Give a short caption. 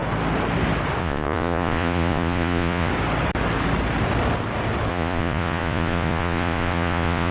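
Legal Eagle ultralight's two-cylinder opposed engine and propeller running steadily in flight, heard close up under a heavy rush of wind on the microphone.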